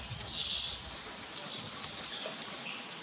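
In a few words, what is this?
animal call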